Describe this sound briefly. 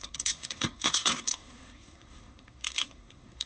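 Liquid being poured and stirred in a container, with a spoon clicking and knocking against its sides.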